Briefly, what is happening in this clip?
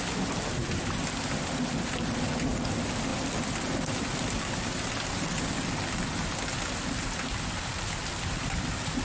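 Heavy rain pattering steadily on window glass.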